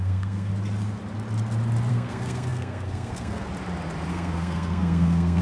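A motor vehicle's engine humming low, with road noise that swells to its loudest about four and a half to five and a half seconds in.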